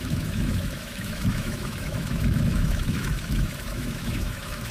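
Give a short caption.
Thunderstorm: steady rain hiss with low rolling rumbles of thunder.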